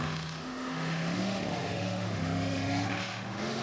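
Mega mud truck's engine running hard at high revs, a loud, steady note with brief dips and rises in pitch as the throttle is worked.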